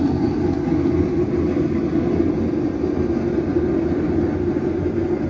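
A steady mechanical drone with a low hum, holding an even level throughout.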